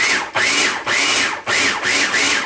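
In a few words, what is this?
food processor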